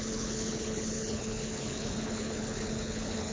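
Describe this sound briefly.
Steady running noise of a MEMU electric train heard from on board, with a steady electrical hum underneath.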